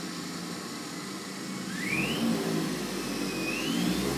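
3D-printed Halbach-array brushless motor driven by a hobby ESC, running with a steady whir. About two seconds in it gets louder and a thin whine rises in pitch, and the whine rises again near the end as the speed is turned up.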